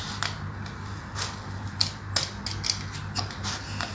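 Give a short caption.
Box-cutter knife blade slicing through corrugated cardboard in short strokes, a string of irregular crackling clicks and scrapes.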